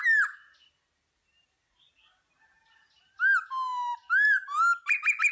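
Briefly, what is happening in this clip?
Laughingthrush singing loud phrases of slurred whistles mixed with fast rattling trills. The phrases repeat with short pauses between them.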